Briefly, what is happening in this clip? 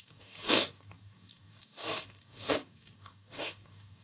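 A person eating close to the microphone.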